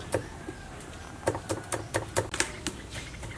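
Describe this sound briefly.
Cleaver chopping garlic cloves and red chilies on a wooden cutting board.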